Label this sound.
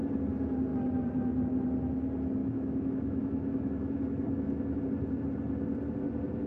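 forklift engine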